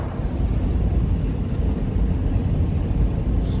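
Wind and road noise rushing in through a vehicle's open side window at highway speed: a steady low rumble that gets louder just after the start.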